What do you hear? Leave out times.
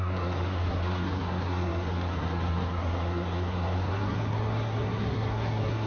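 International 686 tractor running steadily with its mounted New Idea corn picker working through standing corn: a constant engine hum under a dense clatter of the picker and stalks feeding through. The engine note and noise change abruptly a few times.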